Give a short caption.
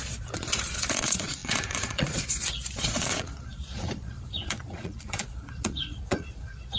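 Wrench and metal fittings clicking and knocking now and then as gloved hands work on a clutch master cylinder's fittings.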